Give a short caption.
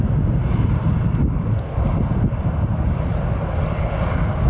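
An Airbus A380's four GP7270 turbofans running at taxi power: a steady, low jet rumble with a hiss above it.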